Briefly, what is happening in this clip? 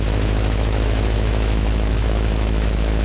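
Biplane's piston engine and propeller running at a steady cruise drone in flight, with a heavy rush of wind over the wing-mounted camera.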